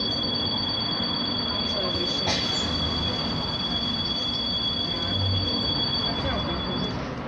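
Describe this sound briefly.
Road traffic: cars driving past on a multi-lane road.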